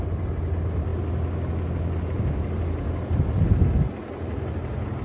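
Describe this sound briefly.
Ram 3500's Cummins turbo-diesel idling steadily with a low, even hum.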